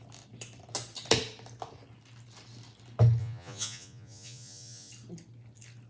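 Eating sounds from a seafood meal: hands working a plastic bag of seafood and chewing, heard as scattered clicks, crinkles and wet squishes. There is one heavier thump a little past halfway, over a low steady hum.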